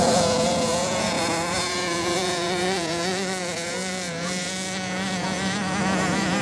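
Motocross bike engines buzzing as the bikes race round a sand track, their pitch wavering up and down as the riders work the throttle.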